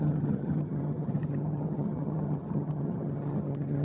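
Car driving at steady speed along a country road, its engine and tyre noise heard from inside the cabin as an even low rumble.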